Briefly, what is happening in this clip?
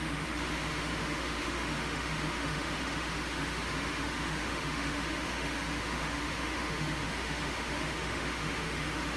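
Steady machine hum and hiss that does not change, with a few light clicks.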